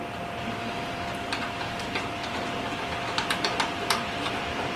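Small scattered clicks and taps of a wire being fitted to a model-train transformer's terminal post by hand, coming more often in the second half, over a faint steady tone.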